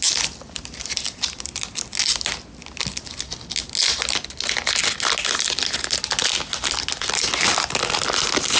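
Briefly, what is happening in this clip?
Foil trading-card pack wrapper crinkling and tearing as it is torn open by hand.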